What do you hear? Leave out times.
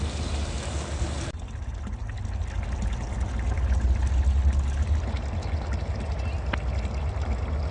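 Wind buffeting the microphone.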